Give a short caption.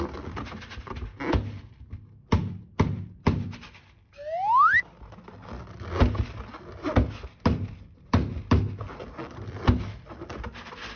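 Slime and balloons being handled: a dense run of crackles, knocks and squishy clicks.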